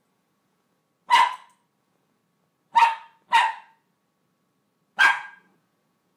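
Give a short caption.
Cairn terrier barking.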